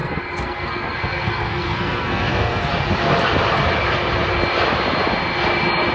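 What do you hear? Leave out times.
Boeing 787 jetliners' turbofan engines at takeoff thrust: a steady jet roar with a whining engine tone.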